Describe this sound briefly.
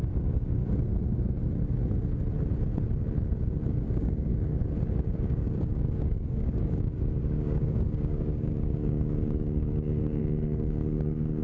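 Motorcycle engine running at a steady pitch while riding, under a rush of wind noise.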